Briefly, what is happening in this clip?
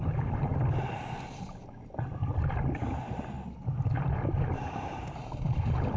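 Underwater sound heard through a submerged camera in murky lake water.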